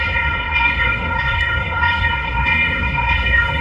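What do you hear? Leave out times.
Level crossing warning bell ringing steadily as KiwiRail DXC and DXB diesel locomotives approach.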